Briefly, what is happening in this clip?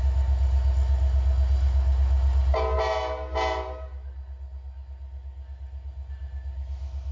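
Diesel freight locomotives rumbling heavily.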